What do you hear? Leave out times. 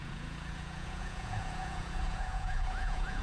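Steady road and engine noise of a moving vehicle.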